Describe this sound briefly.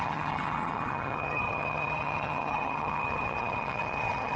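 Airbus A320 jet engines running at idle as the airliner taxis past: a steady low hum under a rushing jet noise.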